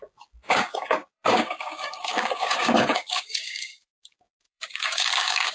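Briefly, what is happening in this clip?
Trading-card pack wrapper crinkling and tearing while hockey cards are handled.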